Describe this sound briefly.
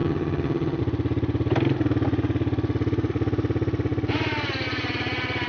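Four-wheeler engine idling steadily while the electric winch on its front runs in several bursts with a wavering whine, winding in cable to raise wooden forks carrying a pallet.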